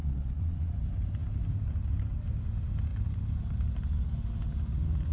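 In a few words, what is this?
car engine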